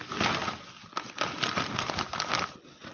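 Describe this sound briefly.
Plastic garment packaging rustling and crinkling as wrapped clothing packs are handled and set down.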